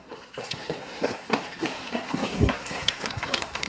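Footsteps and light clatter on a concrete floor: irregular taps and knocks, with one heavier low thump a little past halfway.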